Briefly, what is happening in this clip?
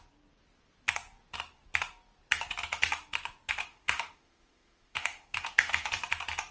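Typing on a computer keyboard.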